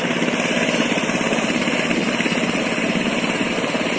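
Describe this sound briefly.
Power tiller's single-cylinder diesel engine chugging steadily under load as it drives its rotavator through flooded mud.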